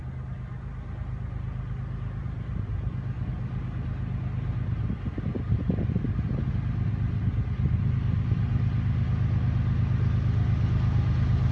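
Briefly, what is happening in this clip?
Diesel locomotives of a CSX freight, led by GE ES44AC No. 911, approaching under power: a low engine drone that grows steadily louder as they close in.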